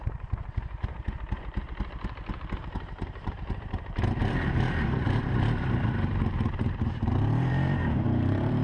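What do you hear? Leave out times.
Four-wheeler (ATV) engine working hard in deep snow as it climbs over a snowbank.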